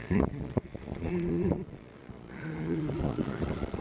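Siemens Desiro Class 450 electric multiple unit moving through the platform: a steady rumble of wheels and running gear close to the microphone.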